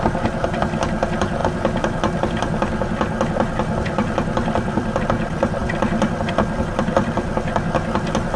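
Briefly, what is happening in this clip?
Electric meat grinder running as it grinds frozen chocolate-coated ice cream bars, a steady motor hum with a rapid, continuous rattling clatter from the gears and auger.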